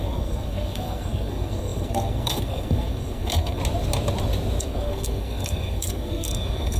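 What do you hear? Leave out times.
Scattered sharp clicks and taps of an HP laptop's motherboard and heatsink-fan assembly being handled and pressed into its plastic base.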